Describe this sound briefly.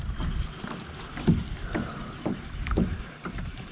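Water slapping in irregular knocks against the hull of an anchored fishing boat, over a low rumble of wind.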